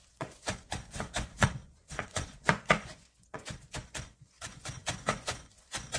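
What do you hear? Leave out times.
Chef's knife chopping spring onions on a wooden cutting board.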